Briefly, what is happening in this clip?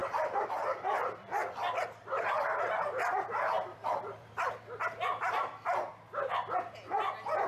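Dogs barking rapidly and repeatedly.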